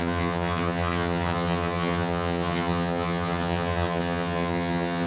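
Water swishing steadily in a wooden gold-panning pan as sediment is swirled and washed, with scattered faint ticks.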